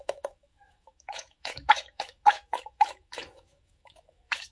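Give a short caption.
Squishy toy carrot and plastic play-food being squeezed and handled, giving runs of short squelching, crackling clicks in three clusters.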